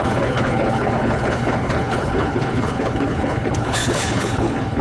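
A station escalator running: a steady hum with a rapid, irregular clatter from the moving steps. A brief hiss comes in about four seconds in.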